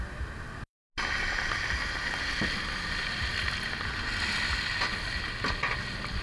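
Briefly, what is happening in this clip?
Wok cooking over a gas burner: a steady rushing burner noise with food sizzling in the hot wok, and a metal ladle clinking against the wok now and then.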